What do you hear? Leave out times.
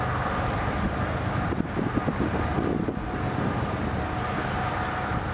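Distant diesel locomotives of an approaching coal train: a steady low rumble with a faint steady whine above it.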